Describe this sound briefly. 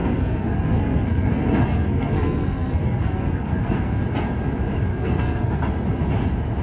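Freight train of covered hopper cars rolling across a steel truss railroad bridge.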